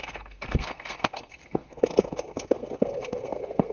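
A large sheet of thick adhesive-backed aluminium foil crinkling and crackling as it is handled and pressed down, with a hand roller run over it in the second half. The crackles are sharp and irregular, growing denser and more continuous toward the end.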